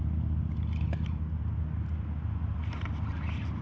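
A steady low droning hum, like a motor running.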